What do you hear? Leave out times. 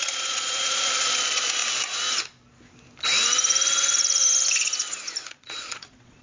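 Power drill with an eighth-inch bit drilling out a rivet.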